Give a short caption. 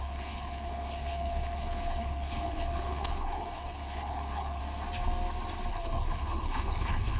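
Excavator's diesel engine and hydraulics running under load, heard from inside the cab.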